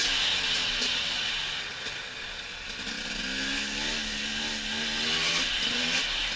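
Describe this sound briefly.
Dirt bike engine under a rider's throttle, repeatedly revving up and falling back in pitch through the gears.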